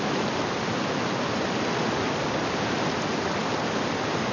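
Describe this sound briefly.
Steady rush of flowing water: a creek running over rocks, with hot spring runoff spilling off a rock face into it.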